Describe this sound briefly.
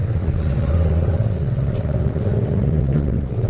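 Yamaha MT-07's 689 cc parallel-twin engine running under a rider on the road, with wind noise over the microphone.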